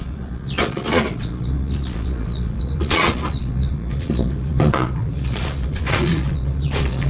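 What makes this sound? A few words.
garden tool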